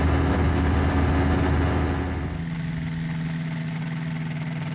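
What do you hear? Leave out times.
Ultralight aircraft engine and propeller droning as the plane passes low over a runway.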